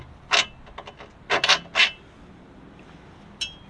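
Hand file rasping on the camper trailer's metal frame in about five quick strokes over the first two seconds, cutting a reference mark where the swing arm's alignment cam tab sits. A faint short click comes near the end.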